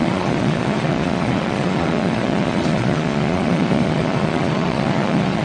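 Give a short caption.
Steady running rumble and hum of an E2 series Shinkansen train, heard inside the car.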